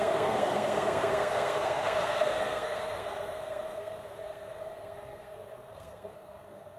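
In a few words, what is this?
train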